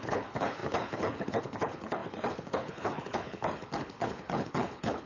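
Two people grappling on a mat: bodies scuffling and thumping, a rapid, irregular run of short knocks, several a second.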